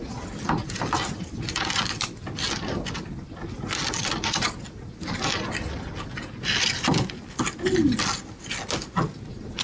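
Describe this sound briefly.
Hands handling small craft pieces on a table.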